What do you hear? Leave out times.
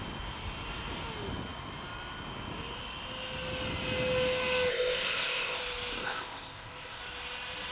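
Radio-controlled model Saab Viggen jet flying passes, its motor giving a whine that glides up and down in pitch with throttle and distance.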